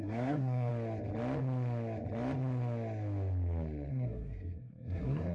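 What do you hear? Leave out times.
Honda Civic Turbo's 1.5-litre turbocharged four-cylinder, blipped through a full-system racing exhaust while standing still.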